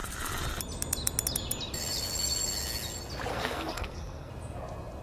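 Birds chirping over a faint outdoor hiss, with a quick run of short chirps about a second in. The sound fades out near the end.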